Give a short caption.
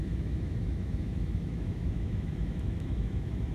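Airbus A320-200 cabin noise on the descent: a steady low rumble of the engines and the airflow, heard from inside the cabin.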